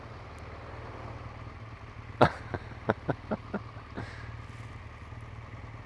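Motorcycle engine running steadily. About two seconds in there is one sharp knock, then a quick series of about five shorter clicks.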